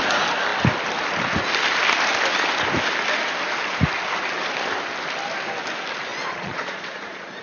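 Large audience applauding, fading away gradually over several seconds.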